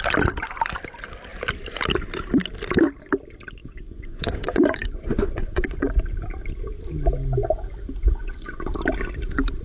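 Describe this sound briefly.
Surf washing around a wader in shallow sea water.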